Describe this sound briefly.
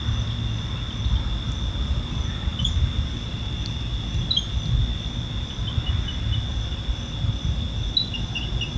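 Night insects, mostly crickets, trilling in a continuous high chorus, with scattered short chirps on top.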